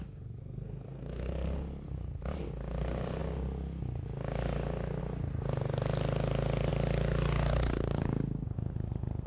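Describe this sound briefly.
Motorcycle with a current-model Dore aftermarket exhaust accelerating through the gears, its pitch climbing and dropping back at each shift.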